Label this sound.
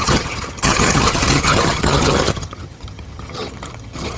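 tissue paper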